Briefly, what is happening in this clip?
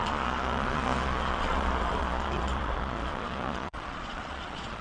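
Steady outdoor street noise with a low traffic rumble.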